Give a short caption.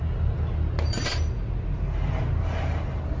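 Small metal clicks and clinks of pliers working the nuts on the bolts of a carriage block on a steel rail.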